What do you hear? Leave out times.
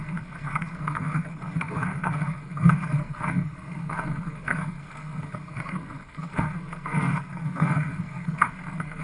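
Water rushing along the hull of a GP14 sailing dinghy under way, with irregular slaps of water against the boat.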